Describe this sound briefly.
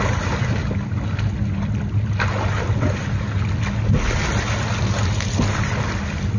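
Wind buffeting the microphone with a steady low rumble, over the splashing of a person swimming in a pool, with a few sharper splashes.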